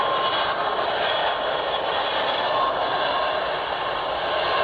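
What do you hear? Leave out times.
Jet aircraft engine noise.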